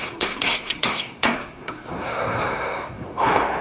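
Chalk writing on a blackboard: a quick run of taps and scratching strokes for about two seconds, then a soft hiss lasting almost a second and a short rustle just before the end.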